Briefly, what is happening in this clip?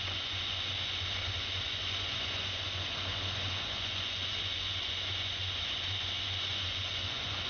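Steady rush of airflow past a camera mounted on the tail of a PIK-20 sailplane in gliding flight. A constant high whistle sits over a low rumble, unchanging throughout.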